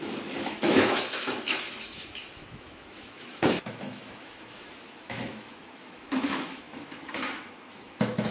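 Hollow plastic knocks and clatters from the large moulded plastic panels of a toddler's slide being lifted, shifted and set down on a marble floor, about eight separate knocks with the sharpest a little before the four-second mark.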